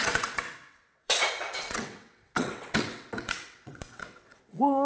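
A series of sharp taps and knocks on a wooden interior door, about seven in all, as the door is worked against its newly adjusted spring-loaded ball catch. Near the end a short pitched hum rises briefly and then holds steady.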